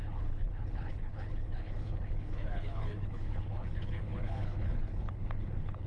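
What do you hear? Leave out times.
Steady low drone of a bus's engine and tyres, heard from inside the cabin as it drives along, with faint voices of passengers talking.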